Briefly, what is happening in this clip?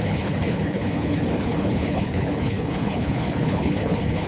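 Evektor EuroStar light aircraft's piston engine and propeller running steadily in level flight, heard from inside the cockpit with a constant rush of airflow over it.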